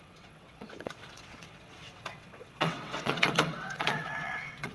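Foil-lined metal tray clattering and scraping as it is slid onto the wire rack of a countertop toaster oven, in a burst about three seconds in. A few light clicks come before it.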